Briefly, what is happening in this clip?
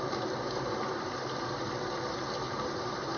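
Steady rain ambience: a constant, even hiss of falling rain with no breaks.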